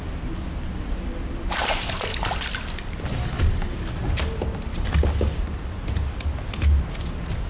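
Water splashing and sloshing beside a fishing kayak, loudest in a burst about one and a half seconds in, with scattered light clicks and a few low knocks.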